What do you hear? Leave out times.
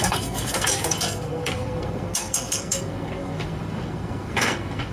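Metal wire whisk stirring cream into hot caramel in a stainless steel saucepan, the wires rattling and scraping against the pan in quick strokes over a low sizzle.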